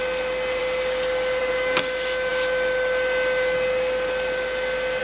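A steady background hum: one constant mid-pitched tone with fainter higher tones above it, over an even hiss. A faint click comes about one and a half seconds in.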